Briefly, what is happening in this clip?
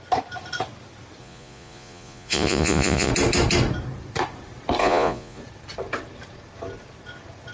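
Spoon knocking and scraping against dishes as sour cream is emptied into the pot and stirred in: scattered light clicks and knocks.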